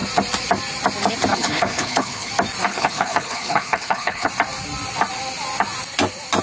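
Steel cleaver chopping red chilies and slicing fresh ginger on a wooden board: quick knocks of the blade against the wood, about four or five a second, thinning to a few spaced strokes near the end.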